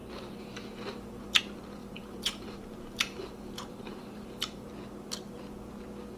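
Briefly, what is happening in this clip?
Person chewing a mouthful of Pringles potato crisp with the mouth closed.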